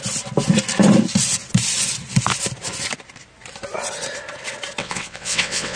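Hands handling Pokémon trading cards and their cardboard and foil packaging: a run of light taps, clicks and rustles with a few soft knocks, then a brief lull about three and a half seconds in before fainter rustling resumes.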